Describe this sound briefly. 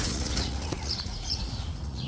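Small birds chirping rapidly and repeatedly in short high notes, with occasional wing flaps from feral rock pigeons feeding, over a steady low rumble.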